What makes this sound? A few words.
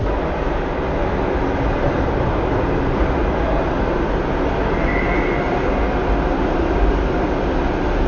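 metro station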